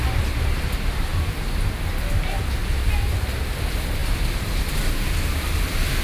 Taiyuan Rd., Datong Dist. - Heavy rain
Heavy rain
Sony PCM D50+ Soundman OKM II
Datong District, Taipei City, Taiwan, June 2014